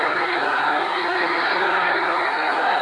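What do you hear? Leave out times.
Boeing 767-400ER's twin turbofan jet engines running at low power as the airliner taxis: a steady rushing noise with a faint high whine, holding level throughout.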